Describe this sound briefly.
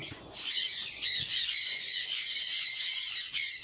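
Ringneck parakeets calling.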